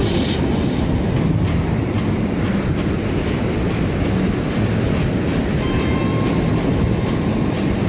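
Wind buffeting the microphone over the rush of breaking surf, a steady rumbling noise.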